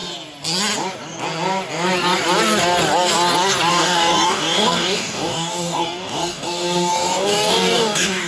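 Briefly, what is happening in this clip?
1/5-scale 4WD RC race trucks running laps, their small engines revving up and easing off, several at once and overlapping.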